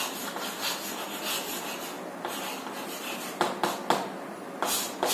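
Chalk writing on a chalkboard: a run of short, scratchy strokes, with a few louder, sharper strokes in the last couple of seconds.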